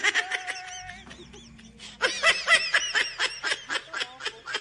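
People laughing hard close by: a burst at the start, then a long run of rapid 'ha-ha' bursts, several a second, from about halfway through.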